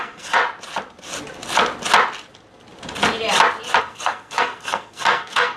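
Large kitchen knife shredding a head of green cabbage, each stroke cutting through the leaves and knocking on a wooden cutting board. The strokes come as a steady run of about two or three a second, pause briefly about two seconds in, then resume quicker, about three or four a second.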